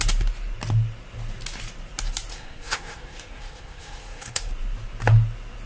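Trading cards and plastic card sleeves handled by hand: faint, scattered light clicks and rustles, over a faint steady low hum.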